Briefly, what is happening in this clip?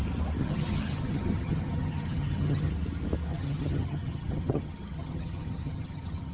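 Steady low rumble aboard a sailing yacht under way.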